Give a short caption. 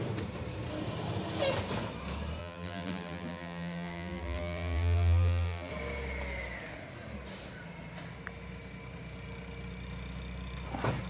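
Garbage truck at work: its diesel engine running and revving, with whines that rise and fall as the truck's machinery works.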